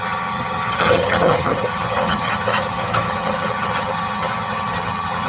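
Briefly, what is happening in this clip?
An electric kitchen machine's motor making fruit and vegetable juice, running with a steady hum. Scattered short knocks and clatters come as produce is fed in and moved around.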